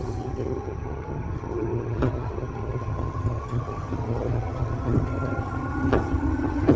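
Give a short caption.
Seibu 2000 series electric train heard from on board, accelerating.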